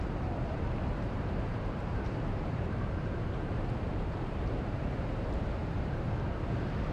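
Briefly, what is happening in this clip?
Heavy rain falling steadily: a dense, even rush with a strong low rumble underneath.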